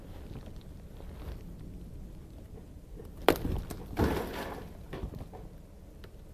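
Fabric rubbing over a body-worn camera's microphone as the wearer moves. A single sharp knock comes about three and a half seconds in, followed by a short scraping rustle.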